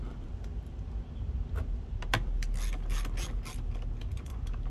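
Hand socket ratchet clicking as it turns a bolt at the battery, with scattered single clicks and a quick run of clicks about halfway through.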